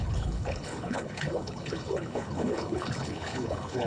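Water splashing and lapping against shoreline rocks, with a hooked jack splashing at the surface as it is landed. Wind rumbles on the microphone for the first second.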